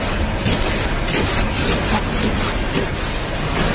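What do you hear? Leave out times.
A kitchen knife cutting through red bell pepper on a wooden chopping board.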